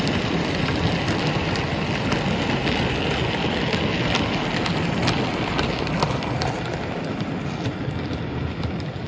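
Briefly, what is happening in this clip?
Model train running on the layout track: the wheels of the locomotive and grain container wagons roll with a steady rattling rumble, with scattered small clicks from the rails.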